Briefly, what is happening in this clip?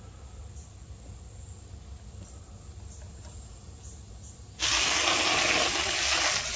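A few quick clicks.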